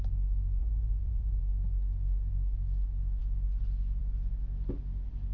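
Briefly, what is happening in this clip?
Steady low hum and rumble of a cruise ship's machinery and ventilation heard inside a cabin, with a few light clicks and knocks scattered through it.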